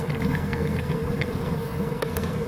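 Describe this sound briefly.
Bicycle riding on pavement, heard from a camera on the bike: steady wind and rolling noise with a faint hum and light, irregular clicking rattles.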